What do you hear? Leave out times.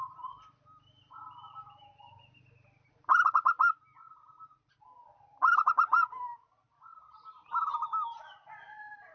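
Several zebra doves (perkutut) cooing in overlapping staccato phrases.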